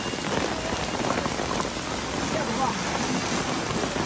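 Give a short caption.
Heavy rain pouring onto pavement and standing water, a steady dense hiss of a downpour.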